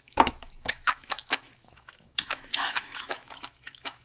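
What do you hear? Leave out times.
Close-up chewing of black flying fish roe (tobiko).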